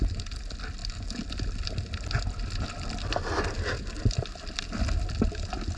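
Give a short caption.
Underwater sound from a snorkeler's camera.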